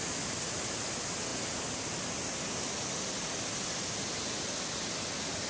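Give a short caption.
Rushing whitewater of a rocky river's rapids and small cascades: a loud, steady, unbroken rush of water.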